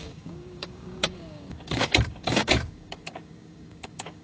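Small electric motor in an Audi A8L whining in short runs, its pitch shifting as it starts and stops. A cluster of louder clicks and knocks comes about one and a half seconds in, with lighter switch clicks after it.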